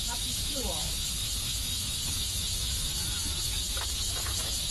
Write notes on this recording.
In the parking lot, Off work, Traffic sound, Cicadas, birds sound